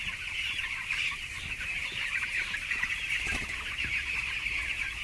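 A large flock of 14-day-old broiler chicks peeping continuously, many high calls overlapping into one steady chorus. The calls come from a lively, active flock.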